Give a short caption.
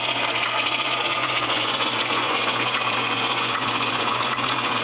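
West Capper bottle-cap crimping machine running: a steady low motor hum under a constant loud hiss.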